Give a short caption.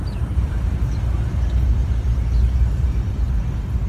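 NJ Transit commuter train rumbling as it pulls away.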